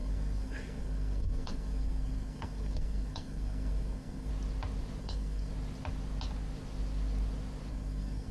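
Scattered clicks from a computer keyboard, about eight, irregularly spaced, over a steady low electrical hum.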